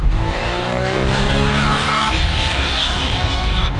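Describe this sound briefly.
Sports motorcycle engines at high revs on a race track, each rising in pitch as the bikes accelerate.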